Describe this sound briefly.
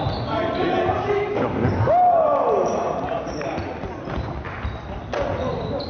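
Players' shouts and calls echoing around a large sports hall, mixed with footfalls and shoe squeaks on the wooden court during an indoor ultimate frisbee point.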